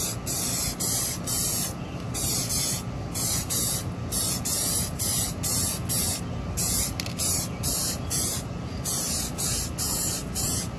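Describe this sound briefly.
Aerosol spray-paint can hissing in short bursts as red colour coat is laid over a primed pressed-steel toy truck cab.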